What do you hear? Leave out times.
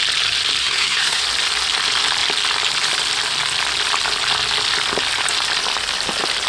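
Skewered whole shrimp deep-frying in hot oil in a wok: a steady sizzle with scattered sharp pops.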